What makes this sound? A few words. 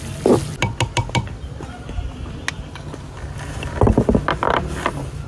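spatula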